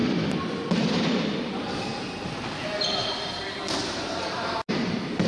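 Heavy thuds of jumping stilts landing on a gym floor, three in all: one at the start, one about a second in and one near the end, each echoing in a large hall. Voices carry on underneath.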